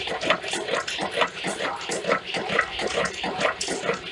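Homemade alpha-type Stirling engine generator running steadily, its pistons and flywheel making an even, rhythmic beat of several strokes a second.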